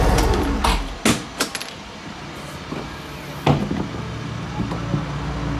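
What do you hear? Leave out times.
Kawasaki J125 scooter's single-cylinder engine idling with a steady low rumble.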